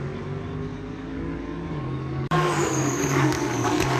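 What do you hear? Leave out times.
Race car engines at high revs, their pitch sweeping up and down as cars accelerate and pass.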